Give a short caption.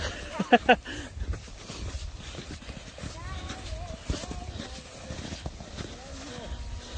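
Boots crunching in snow at a walking pace while a chain of plastic sleds is towed by rope, the sleds scraping and bumping over the packed snow.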